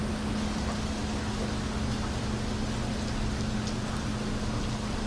Warwick Blvd, Kansas City, MO - October 06 2018 thunderstorms